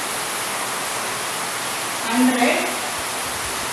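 Steady, even background hiss, with a short vocal sound from a woman about two and a half seconds in.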